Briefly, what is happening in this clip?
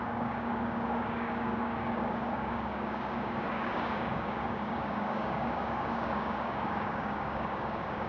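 Highway traffic with a semi-truck passing: a steady rush of tyre and engine noise.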